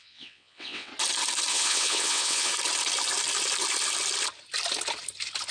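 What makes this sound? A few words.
water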